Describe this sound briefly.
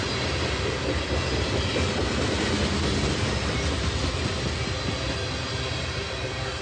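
Freight train of tank cars rolling past close by.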